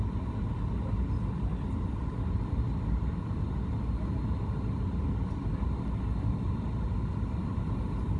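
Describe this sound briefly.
Steady engine and airflow noise inside an airliner cabin as the plane descends on approach to land. The noise is heavy and low, with a faint steady whine above it.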